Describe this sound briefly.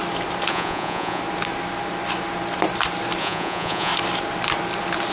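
Pokémon trading cards and the pages of a card binder being handled: scattered sharp clicks and flicks of card and plastic sleeve, over a faint steady hum.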